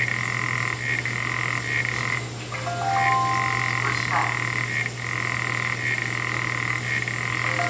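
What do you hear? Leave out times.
African clawed frog calling underwater.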